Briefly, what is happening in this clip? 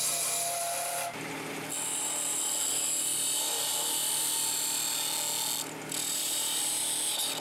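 Wood lathe spinning a wooden top blank while a turning gouge cuts it, a steady hissing scrape with a few brief breaks.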